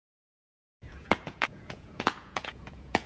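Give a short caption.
An iPhone clattering on concrete paving tiles.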